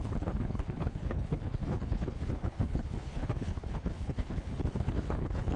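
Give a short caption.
Heavy wind buffeting on the microphone as a small aluminium boat runs at speed, with the 60 hp outboard motor and rushing water of the wake beneath it.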